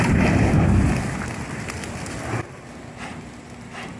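A bucket of gasoline dumping onto a burning copier and igniting in a low rushing whoosh that fades and stops abruptly about two and a half seconds in, leaving a quieter fire.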